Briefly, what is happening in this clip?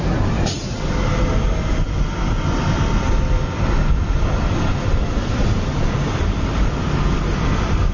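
Automated foam-gasket dispensing machine running steadily as it lays a foam bead, a constant machine noise with a faint steady whine.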